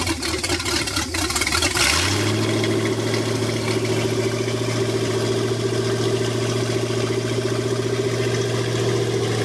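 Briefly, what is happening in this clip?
MerCruiser 188 marine engine, a Ford 5.0 V8, fires up and idles steadily.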